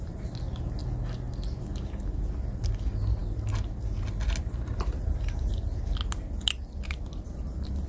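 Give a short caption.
A kitten crunching dry kibble: irregular small crunches and clicks as it chews.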